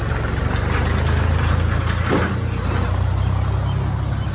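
Mahindra Thar 4x4's engine running steadily at low revs as it crawls over a deeply rutted dirt trail.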